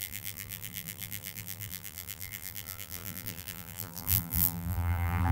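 Mechanical pencil lead scribbling on paper in fast, even back-and-forth strokes, a faint scratching rhythm. The strokes stop a little past halfway, and a few soft handling knocks follow.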